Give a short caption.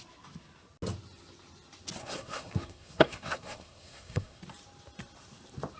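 Kitchen knife slicing raw beef on a wooden cutting board, the blade knocking and tapping on the board at irregular intervals.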